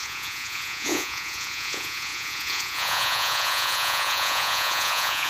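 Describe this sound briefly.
Goat liver pieces sizzling in a black pan over a wood fire, a steady frying hiss.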